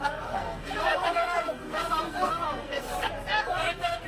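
Speech only: people talking and chattering.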